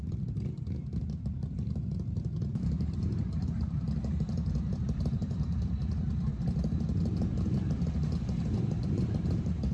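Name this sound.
ATV engine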